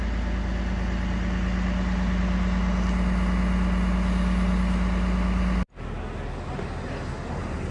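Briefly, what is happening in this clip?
Orion VII city transit buses running at a curbside stop. One pulls away with a whine that falls in pitch.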